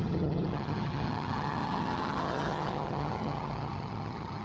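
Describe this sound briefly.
Loud outdoor rush of wind and road traffic.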